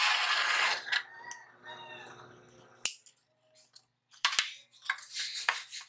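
Drill press with a hole saw grinding through a steel plate, loud and harsh, stopping about a second in as the cut finishes. Then a fading ringing tone, and several sharp metal clinks and knocks as the cut plate is lifted off the cutter, over a steady low hum.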